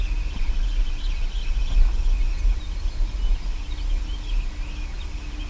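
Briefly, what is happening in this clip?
Riverbank ambience: birds and insects chirping over an uneven low rumble on the microphone.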